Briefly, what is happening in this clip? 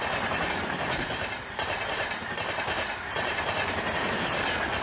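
LHB express train passing close at speed, its wheels clattering rapidly over rail joints under the steady rush of the coaches.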